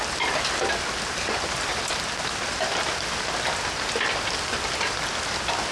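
Steady rain falling, an even hiss with a scatter of short clicks and taps through it.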